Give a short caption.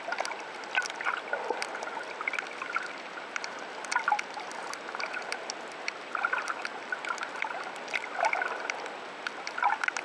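Underwater sound picked up by a submerged camera.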